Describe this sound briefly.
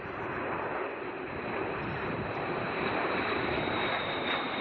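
Boeing B-52H bomber's eight jet engines in a flypast.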